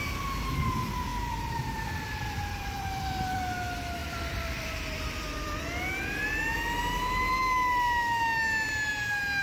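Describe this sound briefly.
Fire engine siren wailing.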